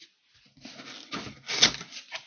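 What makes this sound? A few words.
cardboard box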